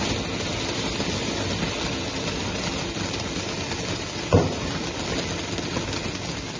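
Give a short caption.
Crackling Peacock ground firework fountain spraying sparks: a steady hiss thick with fast crackling.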